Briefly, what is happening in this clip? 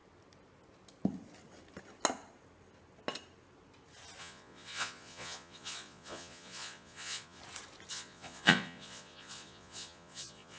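A hand mixing thick, fermented rice-and-coconut appam batter in a steel bowl, making irregular wet squelches and clicks.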